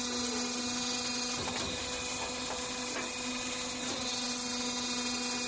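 Motor stator recycling machine running with a steady hum, with several short metal knocks as a copper-wound stator is clamped in its jaws.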